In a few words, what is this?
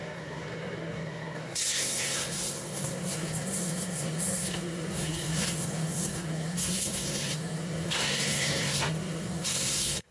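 air compressor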